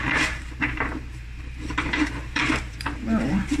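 Tarot cards being handled and drawn from the deck: a handful of sharp card snaps and clicks. A woman murmurs softly near the end.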